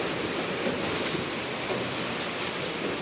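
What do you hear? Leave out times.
Chickens clucking continuously, with small high peeps like chicks, and now and then the rustle of fresh leaves being shaken out of a sack onto a silkworm tray.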